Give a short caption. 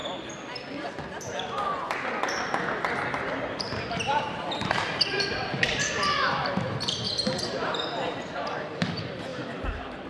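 Live high-school basketball game in a gymnasium: a basketball dribbled on the hardwood floor, short high sneaker squeaks, and indistinct shouting from players and spectators, echoing in the hall.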